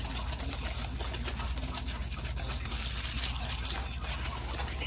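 Cake batter being mixed by hand in a plastic tub: soft, irregular clicks and taps, with a few sharper ticks near the end, over a steady low hum.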